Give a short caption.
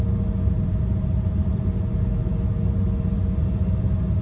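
Jet airliner cabin noise while taxiing after landing: a loud, steady low rumble from the engines at idle and the aircraft rolling, with two steady humming tones over it.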